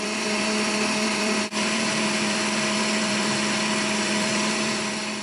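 Electric stand mixer running at speed, its whisk beating stiff egg whites in a steel bowl: a steady motor whir with a low hum, briefly dipping a little under one and a half seconds in.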